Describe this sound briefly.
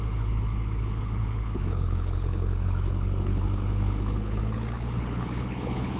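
Mahindra Arjun Novo 605 DI-i 4WD tractor's diesel engine running steadily under load as it drags a trolley through deep mud.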